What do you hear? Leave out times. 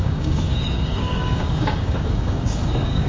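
Steady roar of a commercial gas wok burner, with a metal ladle clanking sharply against the wok a few times as food is stir-fried.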